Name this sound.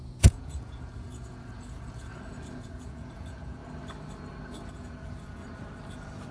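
click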